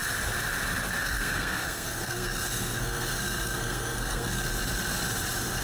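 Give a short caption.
Small motorboat under way: the outboard motor running with a steady hiss of wind and water spray.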